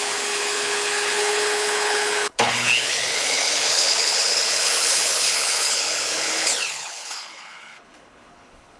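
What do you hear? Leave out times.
A table-mounted router running steadily as a wooden board is fed past the bit.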